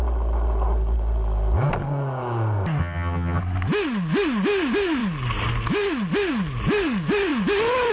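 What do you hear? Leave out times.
Nova P5 two-stroke nitro engine of an RC buggy, heard close up from an onboard camera.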